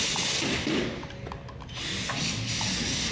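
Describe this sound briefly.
Air Hogs Hyper Tracks remote-control tracked vehicles driving on a hardwood floor: a steady whir of small electric motors and treads.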